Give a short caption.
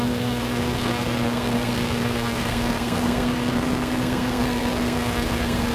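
Camera drone's motors and propellers buzzing in flight, a loud, steady hum heard from the drone's own camera.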